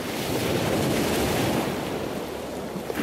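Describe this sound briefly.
A rushing noise that swells and ebbs like surf washing in, with two surges.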